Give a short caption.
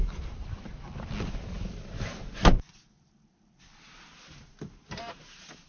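Door of a Nissan Navara pickup opened, with clicks and a short beep.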